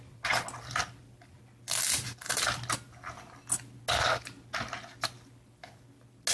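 Kitchen scissors crunching through blue crab shells, a string of short, irregular snips with pauses between them.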